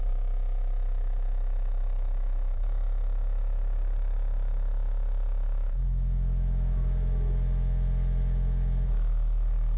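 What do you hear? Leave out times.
Car audio system playing very loud, deep bass.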